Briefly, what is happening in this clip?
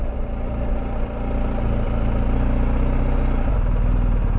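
BMW R1250 GS boxer-twin engine idling steadily in neutral with the bike at a standstill.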